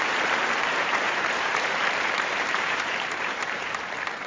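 Audience applauding, the dense clapping fading out near the end.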